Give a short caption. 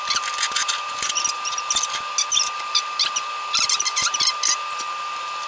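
Fast-forwarded workbench audio of screwdriver work: rapid, high-pitched chipmunk-like squeaks and ticks over a faint steady tone.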